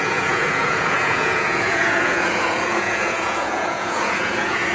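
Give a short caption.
Handheld gas torch burning with a steady hiss while its flame heats an old soldered copper pipe joint to melt out the remaining solder; the tone of the hiss slowly shifts as the torch moves.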